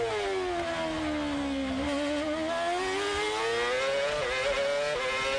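Red Bull RB8's 2.4-litre Renault V8 Formula One engine heard from the onboard camera. The engine note falls as the car slows through a slow corner in second gear, then climbs steadily under full throttle, with three quick upshifts in the last two seconds or so.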